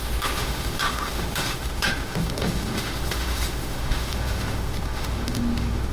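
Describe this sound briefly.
Burger patties sizzling on a flat-top griddle.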